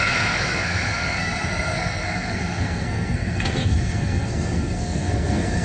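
Keisei electric commuter train starting away from a stop: a sudden loud burst of compressed-air hiss, typical of its air brakes releasing, fades over about three seconds. A click follows about three and a half seconds in, then the rumble of the train beginning to roll.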